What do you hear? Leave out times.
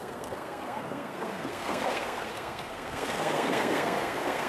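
Small waves breaking and washing over a shallow sandy beach.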